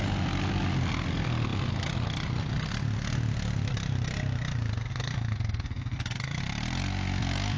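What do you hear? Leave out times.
Honda Foreman ATV's single-cylinder engine revving in repeated rising and falling surges, working hard through deep mud ruts.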